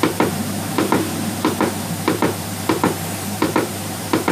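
A button being clicked again and again, about one press every two-thirds of a second, each press a quick pair of clicks. Each press steps the letter on a Train Tech smart screen one place along the alphabet.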